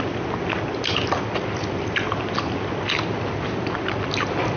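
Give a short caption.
Close-up eating sounds of someone eating rice and fish curry with her hand: chewing and many short wet mouth clicks and smacks, with squelches as fingers mix the rice into the curry, over a steady low background noise.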